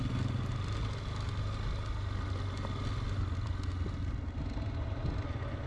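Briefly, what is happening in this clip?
Motorcycle engine running at low speed on a rough gravel descent.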